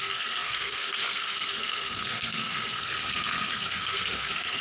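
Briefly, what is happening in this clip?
Steady rain falling on a wet tiled courtyard and the leaves of trees: an even, unbroken hiss of many small drops.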